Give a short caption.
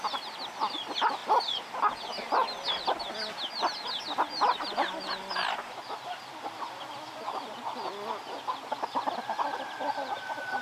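A flock of chickens clucking while feeding, with many short high chick peeps running throughout.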